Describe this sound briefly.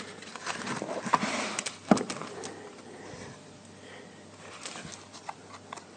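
Stiff paper pages of a handmade book being turned by hand: irregular rustling and crinkling with small taps and clicks.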